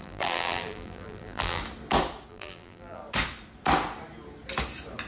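Heavy cleaver chopping through smoked jerk chicken pieces, bone and all, onto a plastic cutting board: about seven sharp chops, mostly in pairs about half a second apart.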